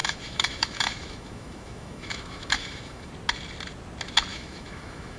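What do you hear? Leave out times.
Scattered sharp clicks and snaps, about fifteen at irregular intervals and some in quick pairs, over near silence.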